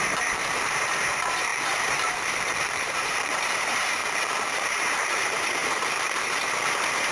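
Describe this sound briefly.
Steady, crackling scrape of sliding over the groomed, hard-packed snow of a surface tow lift's track while being pulled uphill.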